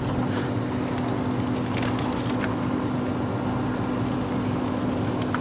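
Pump spray bottle misting ribs on an open pellet grill: a soft, steady hiss with a few faint ticks, over a steady low hum.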